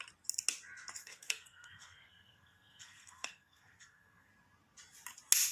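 Small clicks and rustles of die-cast model cars being handled, their little hinged doors clicked open and shut, with two louder scraping rustles near the end.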